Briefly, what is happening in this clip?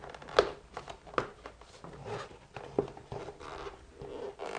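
Rubber air-intake boot being worked into the airbox of a KTM SX-F 250 subframe by gloved hands: irregular rubbing and scraping of rubber against the box, with a few sharp clicks as the rubber lip is threaded into its slot.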